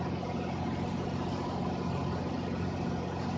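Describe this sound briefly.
An engine running steadily at idle: a constant low hum that does not change speed.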